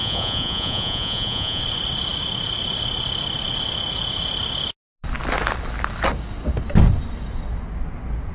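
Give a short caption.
Outdoor helmet-camera audio: a steady high whine over faint hiss.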